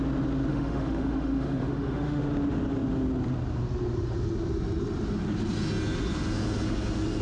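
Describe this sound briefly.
Lambretta RB20-engined racing scooter's two-stroke engine running hard at racing speed, held at steady high revs.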